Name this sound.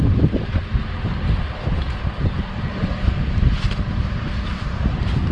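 truck engine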